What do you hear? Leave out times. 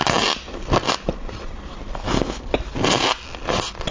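Biting and chewing chunks of matcha-powdered ice, close to the microphone: a dense, irregular run of crunches and crackles.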